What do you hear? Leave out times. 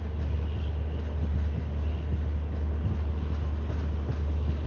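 LHB passenger coach running along the track: a steady low rumble of wheels on rail with a dense, irregular rattle of clicks.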